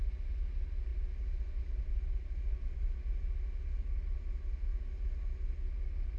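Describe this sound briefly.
Jeep engine idling steadily, a heavy low rumble carried through the hood-mounted camera, with a faint steady whine above it.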